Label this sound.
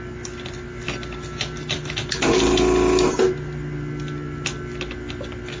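desoldering gun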